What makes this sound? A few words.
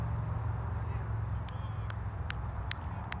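drone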